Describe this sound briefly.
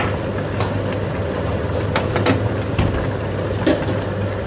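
Stainless spatula knocking and scraping against a wok while stirring a simmering curry.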